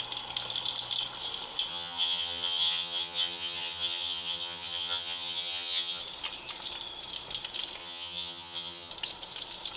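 Whole milkfish deep-frying in hot oil in a wok: a steady sizzle full of fine crackles and small pops.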